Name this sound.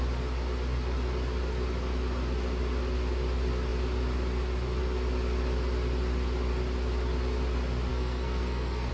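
hum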